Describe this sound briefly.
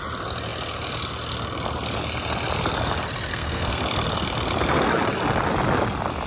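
Tractor-driven mustard thresher running steadily.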